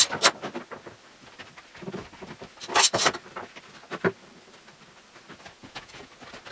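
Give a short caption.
Bar clamps being set and tightened along a glued-up double strip of plywood: irregular clicks, clacks and knocks of clamps against the wood.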